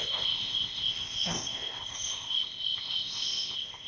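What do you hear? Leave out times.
Chorus of night-singing insects.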